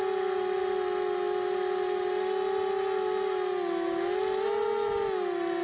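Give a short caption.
QAV250 quadcopter's four brushless motors and DAL 5040 propellers whining steadily, heard close from the onboard camera.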